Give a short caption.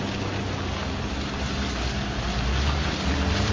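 Car driving up and approaching.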